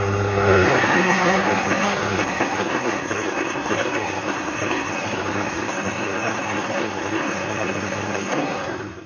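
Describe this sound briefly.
Electric mixer-grinder with a steel jar grinding onions, green and red chillies, ginger and garlic into a paste.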